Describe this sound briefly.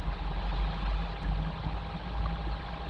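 Steady low rumble and hiss with a faint, constant hum: outdoor background noise picked up by a nest-box webcam microphone.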